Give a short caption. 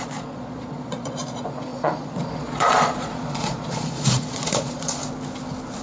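Kitchen knife chopping soaked seaweed on a cutting board: irregular single knocks of the blade against the board, some much louder than others. The last few cuts are into an onion. A faint steady hum runs underneath.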